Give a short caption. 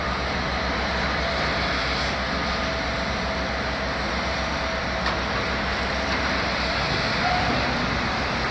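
Steady street traffic and heavy demolition machinery running.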